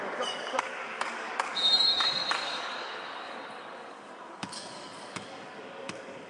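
Volleyball play in a reverberant sports hall: a ball knocking on the floor a few times, a referee's whistle blast about one and a half seconds in, then single hits of the ball a few seconds later as play restarts with the serve. Shoes squeak briefly on the wooden floor near the start and near the end.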